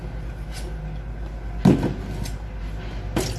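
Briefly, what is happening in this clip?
Eating sounds of a man chewing bread.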